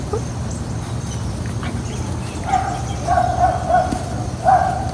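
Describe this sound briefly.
Eight-week-old standard poodle puppies making faint, short yips and whimpers as they wrestle in play.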